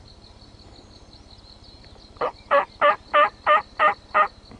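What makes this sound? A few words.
turkey call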